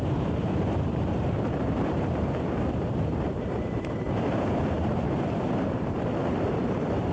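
Wind blowing across the microphone: a loud, steady rumbling rush of wind noise.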